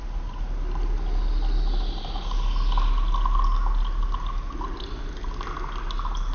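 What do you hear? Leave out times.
Liquid trickling and dripping as the green ascorbic acid solution is slowly poured off from a glass beaker into another glass, decanting it from the settled copper nanoparticles. A steady low hum runs underneath.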